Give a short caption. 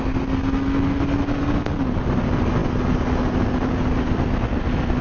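Kawasaki Z900's inline-four engine running at highway speed, under a loud, steady rush of wind noise on the microphone.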